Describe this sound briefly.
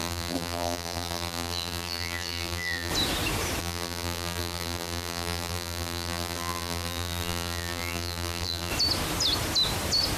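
Birdsong: several birds giving short high chirps and trills.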